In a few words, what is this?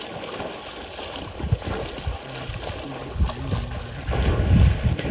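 wind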